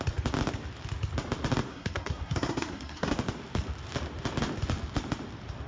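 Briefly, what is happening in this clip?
Fireworks display: a dense, continuous barrage of bangs and crackling bursts, with no break.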